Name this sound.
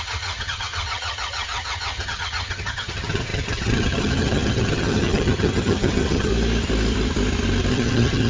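diesel engine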